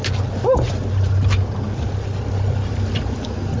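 A man's short whoop of excitement about a second in, over the steady low hum of the boat's outboard motor running. Two sharp clicks come right at the start, and a few faint ticks follow.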